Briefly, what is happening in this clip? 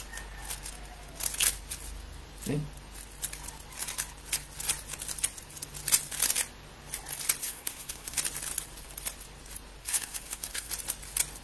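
Plastic 3x3 speed cube being turned rapidly during a timed solve: a fast, uneven run of clicks and clacks from its layers.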